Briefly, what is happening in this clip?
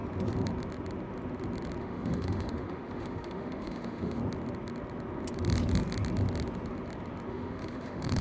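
Car cabin road noise while driving: a steady hum of engine and tyres, with a few light clicks and rattles.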